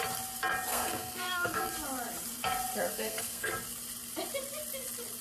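A metal fork clinking and scraping against cookware, a run of sharp ringing taps, over the steady sizzle of sausage frying in a cast iron skillet.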